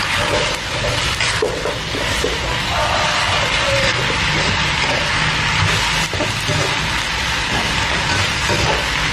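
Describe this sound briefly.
Leafy greens and chopped vegetables sizzling as they are stir-fried in a wok, with a metal spatula scraping and knocking against the pan again and again.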